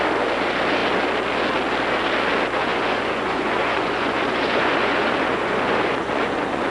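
Steady rush of wind and water from a small fishing boat under way at trolling speed, its motor running, with wind buffeting the microphone.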